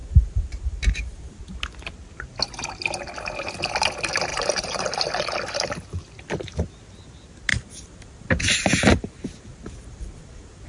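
Water trickling from an upturned, squeezed plastic bottle into a small metal cook pot, running for about three seconds and then stopping. A sharp click and a brief rustling follow near the end.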